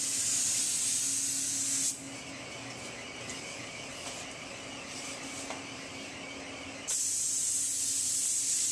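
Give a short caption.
Gravity-feed spray gun hissing as compressed air atomises paint onto a boat hull. The gun is triggered in long passes.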